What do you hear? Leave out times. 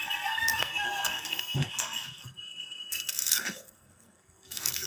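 Arc welding on a steel gate frame: the welding arc crackles and sputters in repeated short bursts.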